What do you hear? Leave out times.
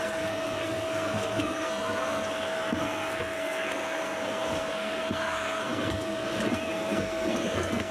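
Vacuum cleaner running steadily with a constant whine, sucking up spilled coffee grounds from a shelf, with a few small knocks.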